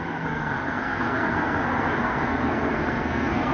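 A car approaching and driving past close by, its tyre and engine noise swelling steadily and loudest near the end.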